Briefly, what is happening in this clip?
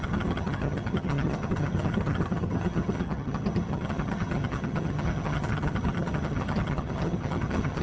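Wooden roller coaster train running on its wooden track.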